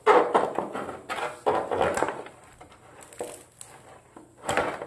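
A thin plastic armor piece and a metal ruler being handled: a few scattered knocks, rubs and crinkles, with the sharpest about four and a half seconds in.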